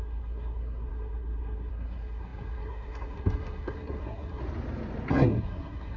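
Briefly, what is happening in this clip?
A vehicle engine idling: a steady low rumble.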